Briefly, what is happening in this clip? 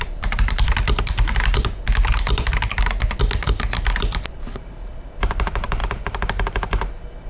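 Typing on a KBD67 Lite 65% mechanical keyboard fitted with Gateron Yellow linear switches.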